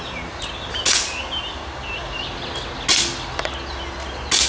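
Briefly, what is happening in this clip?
Nine sharp rifle shots from a scoped rifle in a timed shooting run.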